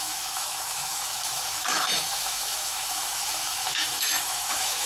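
Grated beetroot halwa sizzling steadily in butter in a pan, its milk fully reduced. A spoon scrapes the pan twice, once about two seconds in and once about four seconds in.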